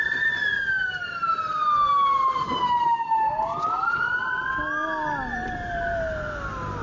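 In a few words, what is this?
siren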